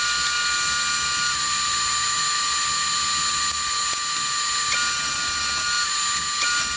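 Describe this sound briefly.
Table saw running with a dado blade stack, cutting a tenon: a steady mechanical whine with several high steady tones.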